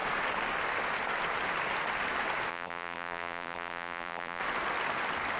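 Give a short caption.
Concert audience applauding steadily: dense, even clapping with no break.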